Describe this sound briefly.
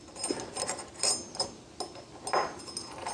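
Scattered light metallic clicks and taps of small brass parts of a Rosengrens disc detainer lock being handled with a tool. A few clicks carry a brief high ring.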